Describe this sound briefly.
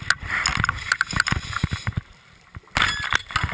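Underwater sound picked up through a GoPro's housing on a dive over a reef.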